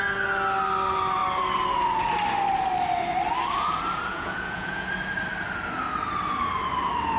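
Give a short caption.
Fire engine siren wailing.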